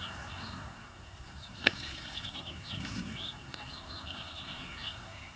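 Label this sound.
golf club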